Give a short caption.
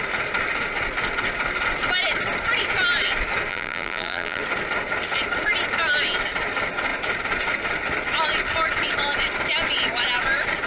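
Old John Deere tractor running steadily under way, with wavering higher sounds over it.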